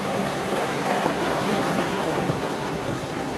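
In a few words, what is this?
ocean waves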